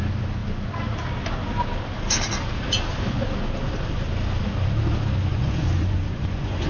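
Steady low rumble of city street traffic, with a few short sharp clicks about two and a half seconds in.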